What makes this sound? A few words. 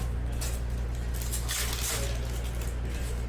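card pack wrapper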